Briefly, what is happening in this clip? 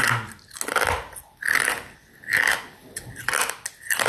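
Crunchy chewing of a seasoned edible black scorpion's leg.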